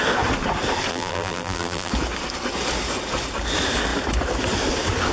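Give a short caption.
Hunting dog panting close by.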